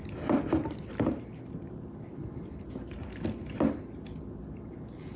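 Hands squishing thin slices of raw beef around in a liquid vinegar marinade: a few short wet squelches and drips.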